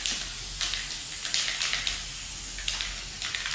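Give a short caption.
Aerosol can of high-strength spray contact adhesive hissing in repeated surges as it is sprayed onto carpet and plywood.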